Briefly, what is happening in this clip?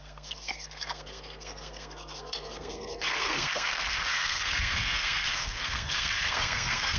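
Small clicks, scrapes and rubs of hand tools and metal parts being worked on a motorcycle subframe, over a steady low hum.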